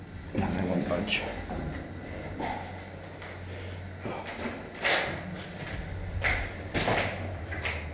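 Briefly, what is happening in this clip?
Hurried footsteps and scuffs on concrete stairs, with irregular knocks and thuds, over a low drone that comes and goes.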